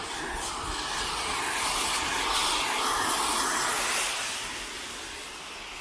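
A car passing close on wet asphalt, its tyre hiss swelling and then fading away about four and a half seconds in.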